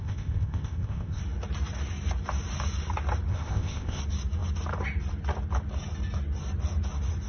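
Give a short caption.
Paper and journal pages being handled: scattered short rustles and scrapes over a steady low rumble.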